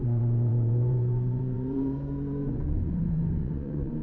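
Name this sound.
motorcycle engine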